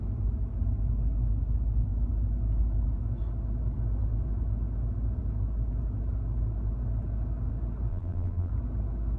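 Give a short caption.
Low, steady rumble of a Mercedes-Benz car driving on a snow-covered street, heard from inside the cabin.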